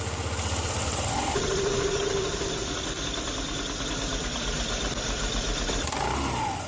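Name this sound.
scooter engine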